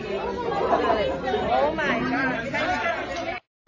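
Several voices talking over one another in a crowded room. The sound cuts out completely for a moment just before the end.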